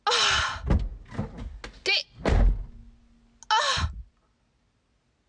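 Car door thudding shut, with several dull thunks on the door, the heaviest a little past halfway, mixed with short gasping vocal sounds.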